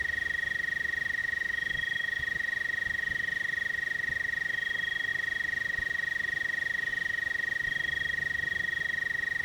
Trail near Interpretive Center, Lost Bridge West State Recreation Area, Andrews, IN, USA - Insects at night, near Interpretive Center, Lost Bridge West State Recreation Area
Sounds heard on an evening hike, Lost Bridge West State Recreation Area, Andrews, IN, USA. Part of an Indiana Arts in the Parks Soundscape workshop sponsored by the Indiana Arts Commission and the Indiana Department of Natural Resources.